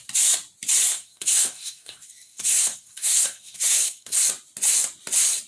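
A small stiff brush scrubbed back and forth across bare white craft board with its backing peeled off, about two scratchy strokes a second, with a brief pause a little before halfway.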